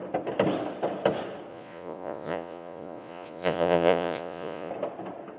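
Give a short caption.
New Year's Eve fireworks: a continuous run of overlapping firework bangs and crackles.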